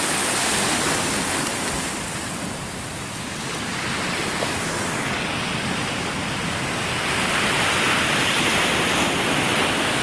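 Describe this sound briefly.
Lake waves surging through floating slush ice and washing against an icy, snow-covered shore.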